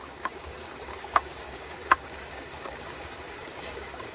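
A kitchen knife chopping garlic cloves on a wooden cutting board: four sharp knocks at uneven intervals, the loudest two about one and a half seconds in. Under them runs the steady rush of a shallow rocky stream.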